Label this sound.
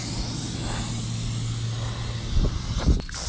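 spray paint can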